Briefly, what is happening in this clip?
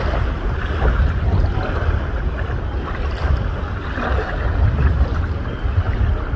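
Small bay waves lapping and washing over a sandy, pebbly shore in soft hissing surges, with steady wind rumble on the microphone.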